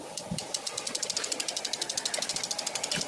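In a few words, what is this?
fishing reel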